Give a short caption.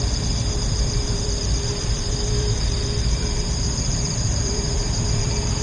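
Insects chirring in a steady, rapidly pulsing high chorus, over a low even rumble.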